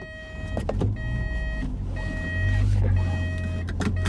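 A car's warning chime sounding four times in a row, each a steady pitched tone lasting just under a second, over the low rumble of the running car, with a brief rustle and click about a second in.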